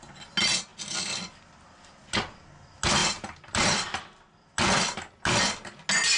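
Rubber mallet striking steel angle iron clamped in a bench vise, about seven irregularly spaced blows bending the strip over. Some blows leave a short metallic ring.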